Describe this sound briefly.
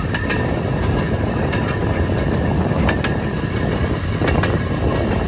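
Rail speeder running along narrow-gauge track.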